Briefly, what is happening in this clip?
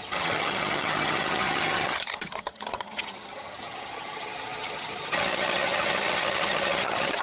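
A car tyre rolling slowly over plastic toys on concrete, with the car's engine running, breaking into clusters of sharp cracking and snapping as the plastic shatters. Four such crushes follow one another, each starting abruptly.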